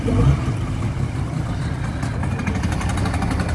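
A motorboat engine running steadily with a low, rapidly pulsing rumble; from about halfway through, a fast even ticking rhythm comes in over it.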